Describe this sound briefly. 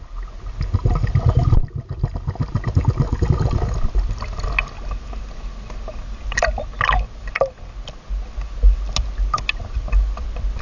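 Muffled underwater sound from a camera held by a scuba diver.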